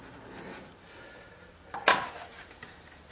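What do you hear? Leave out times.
Hand tools such as steel pliers knocking and clattering as they are handled and set down on a workbench cutting board.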